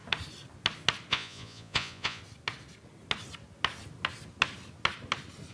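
Chalk writing on a blackboard: a quick, irregular run of sharp taps and short scrapes, a few each second, as a formula is written out.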